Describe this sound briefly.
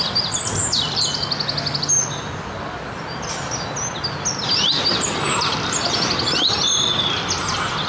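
Small songbirds singing and chirping in a busy chorus, with many short high calls and trills overlapping.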